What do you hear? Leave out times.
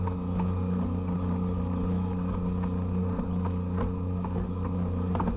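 A generic 52cc air-cooled, trimmer-type two-stroke outboard engine running steadily at speed, pushing the kayak along.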